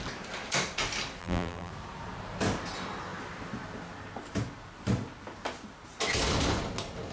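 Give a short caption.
Interior door being handled: a string of sharp clicks and knocks from the doorknob and latch.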